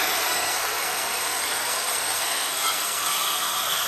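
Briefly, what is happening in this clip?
Corded circular saw cutting through a 2x6 pine board.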